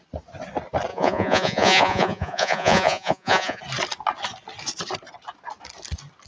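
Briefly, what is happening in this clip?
A cardboard trading-card box being opened and foil card packs handled and torn: crackling, tearing and rustling of packaging in several spells.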